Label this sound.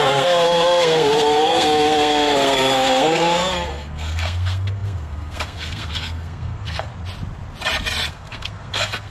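small engine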